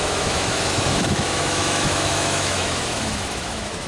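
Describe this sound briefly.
Subaru Impreza hatchback's turbocharged flat-four boxer engine running, heard at the exhaust tailpipe: a steady low exhaust note with only slight changes in pitch.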